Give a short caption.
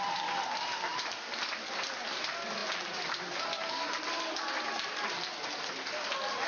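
Hall full of people applauding steadily, with voices calling out over the clapping.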